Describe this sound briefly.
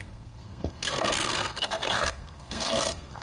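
Bricklaying work.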